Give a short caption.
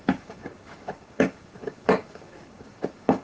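Fingernails picking and scratching at the sealed flap of a small cardboard box.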